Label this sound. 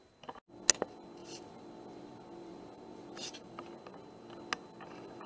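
air rifle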